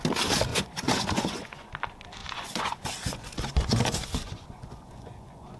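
A run of clicks, knocks and scrapes from parts being handled, which dies down about four and a half seconds in.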